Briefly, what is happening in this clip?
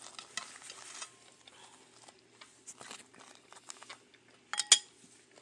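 Close-up eating and tableware sounds.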